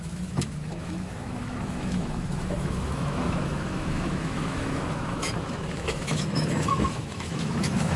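Doosan DX225 crawler excavator's diesel engine running with shifting pitch, over scattered sharp cracks and knocks of the building being torn down, busiest in the second half.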